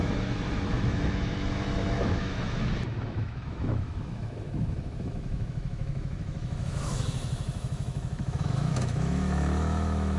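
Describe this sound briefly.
Motorcycle engine running under way.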